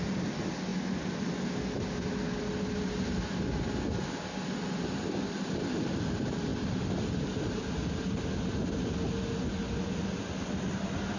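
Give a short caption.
Jet airliner engines spooling up.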